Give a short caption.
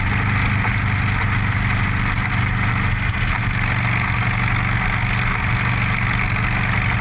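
Motorcycle engine running at a steady cruising speed, heard from a bike-mounted camera with steady wind rush over the microphone.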